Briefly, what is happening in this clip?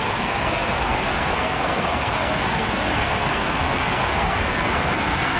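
Fountain jets splashing back into their basin: a steady, even rush of falling water.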